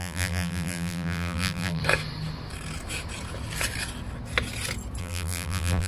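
Scissors cutting through a sheet of painted paper: scattered sharp snips with the paper rubbing and rustling between them.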